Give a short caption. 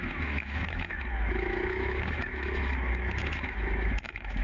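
Small Honda 50cc four-stroke single-cylinder dirt bike engines running on a trail ride, the revs rising and falling with the throttle.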